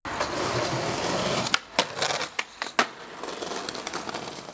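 Skateboard wheels rolling over pavement, broken by four sharp clacks of the board, then quieter rolling that stops abruptly.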